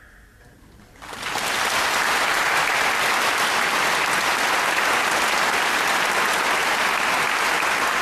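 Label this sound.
audience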